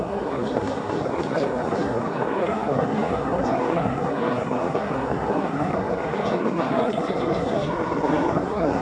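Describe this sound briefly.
Handheld gas blowtorch on a screw-on gas cartridge burning steadily with a continuous hiss as its flame scorches the surface of carved wood.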